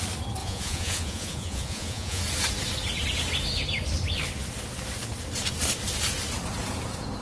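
Leafy branches rustling as they are handled and worked into a stick frame, over a steady low rumble. A bird sings a quick run of short high notes about three seconds in.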